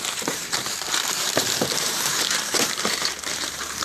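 Plastic packaging crinkling and rustling as gloved hands handle a bagged welding torch cable, with one sharp knock about two-thirds of the way through.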